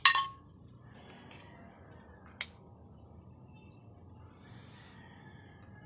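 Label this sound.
metal bowl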